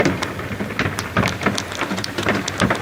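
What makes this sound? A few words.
tapping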